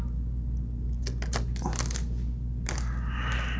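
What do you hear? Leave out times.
Adhesive-backed plastic SlipLo skid-guard pieces being handled and their backing peeled off: scattered small clicks and crackles.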